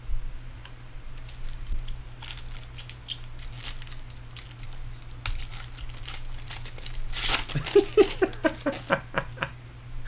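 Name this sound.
foil wrapper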